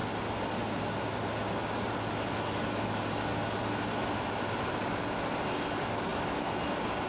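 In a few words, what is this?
jet aircraft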